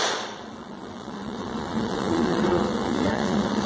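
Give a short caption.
Metal clanks and knocks from a loaded trolley and trays being worked into the stainless-steel chamber of a high-speed steam sterilizer, over a steady machinery hum. The knocks are scattered.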